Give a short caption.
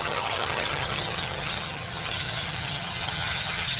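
Heavy multi-axle off-road truck driving past on a dirt track.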